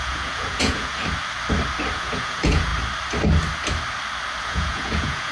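Long steel flathead screwdriver knocking and clicking inside the wooden buttstock of an Ithaca Model 37 shotgun as it is worked down the stock-bolt hole to find the bolt. There are a handful of separate knocks, the loudest about three seconds in, over a faint steady hiss.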